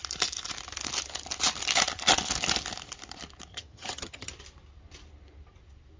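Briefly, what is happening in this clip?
A foil Panini Prizm retail trading-card pack crinkling and tearing as it is ripped open by hand.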